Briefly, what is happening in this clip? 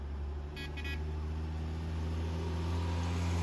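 Historic road vehicles passing one after another, their engines making a low steady drone that swells and fades with each pass.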